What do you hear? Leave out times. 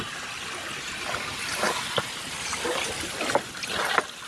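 Kayak hull sliding down a lock's boat rollers: a run of irregular knocks and clunks as it rides over each roller, over water trickling down the channel.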